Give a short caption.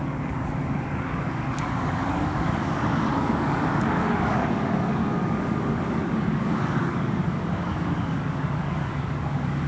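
Case 220 tractor and AVR Spirit 9200 onion harvester at work.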